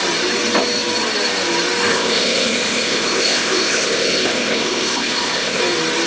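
Upright bagless vacuum cleaner running on carpet: a steady motor drone with a high whine held throughout.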